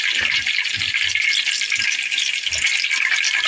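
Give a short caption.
Chicken köfte patties deep-frying in a pot of hot oil: a steady sizzle and crackle of bubbling oil.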